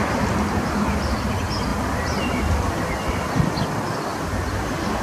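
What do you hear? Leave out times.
Outdoor background: a steady low rumble.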